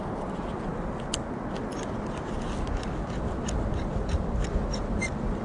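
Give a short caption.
Rustling of a nylon treestand safety-harness tree strap being handled and pulled through its metal ring, with scattered small clicks, over a steady low rumble.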